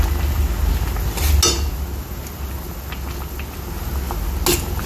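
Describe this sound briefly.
Broth simmering in a stainless steel pot over a low steady rumble, with three sharp clinks of metal tongs against the pot as vegetables are pushed in.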